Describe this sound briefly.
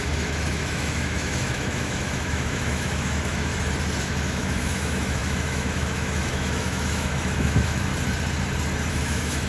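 River cruise ship's engines running with a steady low hum, heard on the open deck while under way.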